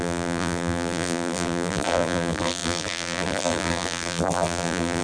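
A page of a hardcover picture book being turned: paper rustling with a few sharp crackles, starting about two seconds in and lasting a little under three seconds, over faint room tone.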